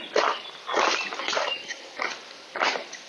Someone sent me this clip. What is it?
Soundscapes > Nature
Footsteps through a wood
Walking on a dirt path through the woods at the beck in Keighley, West Yorkshire
walking, nature, field-recording, birds, footsteps